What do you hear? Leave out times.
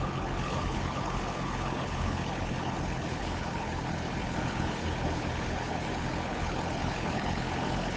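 Ghazi tractor's diesel engine running steadily under load, driving a wheat thresher through its PTO shaft and belts, with the thresher's drum and sieves adding a constant mechanical drone.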